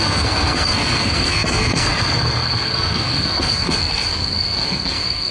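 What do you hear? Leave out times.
Container wagons of a freight train rolling past, their wheels clattering and clicking over the rail joints. A steady high-pitched tone runs throughout.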